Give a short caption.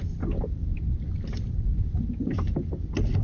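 A small boat drifting at sea: water slapping and knocking against the hull, over a low rumble of wind on the microphone.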